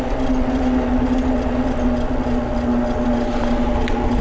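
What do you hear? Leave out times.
Eahora Juliet electric bike in motion on pavement: a steady whine with overtones from its drive and tyres, easing slightly in pitch, over low wind rumble on the microphone.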